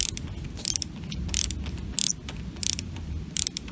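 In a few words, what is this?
ratcheting screwdriver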